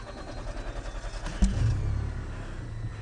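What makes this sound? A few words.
car engine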